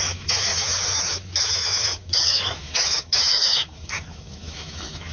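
Coucal nestling hissing with its beak gaping: a run of about six loud, harsh hisses, each under a second, that stop about three and a half seconds in.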